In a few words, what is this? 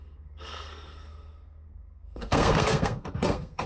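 bangs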